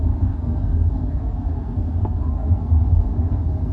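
Steady low rumble of a 25G passenger coach running over the rails, heard from inside the coach.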